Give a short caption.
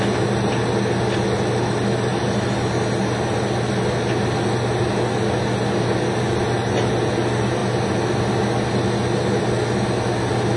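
Lampworking torch flame burning with a steady rushing hiss and an even hum underneath, unchanging throughout.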